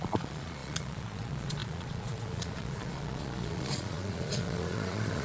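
A motor vehicle engine running steadily, growing a little louder over the second half, with light rustling and scattered clicks of paper sheets being handled.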